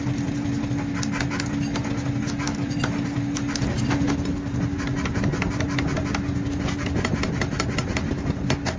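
Electric power hammer in a forge running with a steady hum, with irregular sharp metal knocks as red-hot leaf-spring steel is hammered on the anvil.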